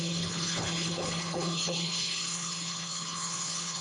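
A steady low hum with four light knocks between about one and two seconds in, and another near the end.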